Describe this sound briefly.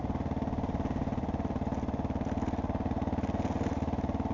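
Vehicle engine pulling away.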